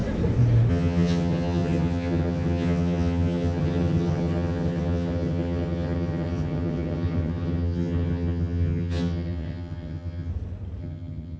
berlin, john-foster-dulles-allee: haus der kulturen der welt, garten - the city, the country & me: garden of house of the cultures of the world
in the garden during a concert of giant sand at wassermusik festival
the city, the country & me: august 5, 2011
Berlin, Germany, 5 August, 21:24